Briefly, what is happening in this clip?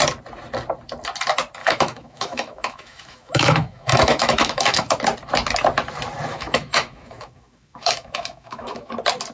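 Cardboard box being cut and pulled open with scissors and its packing handled: irregular rustling, scraping and small clicks.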